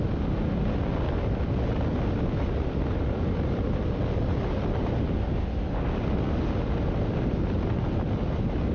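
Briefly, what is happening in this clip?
Yamaha MT-07's parallel-twin engine running steadily while riding at cruising speed, with wind buffeting the microphone.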